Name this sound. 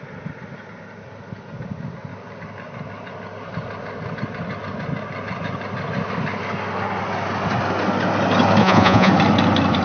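car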